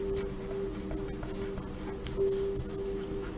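Fingertips rubbing and pressing paper flat onto a glued postcard: faint, irregular scratchy rubbing of paper, over a faint steady hum.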